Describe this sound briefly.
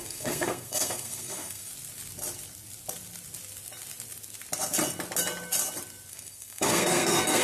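Steel spoon stirring and scraping poha in a metal kadhai, with irregular clinks and scrapes over a faint sizzle.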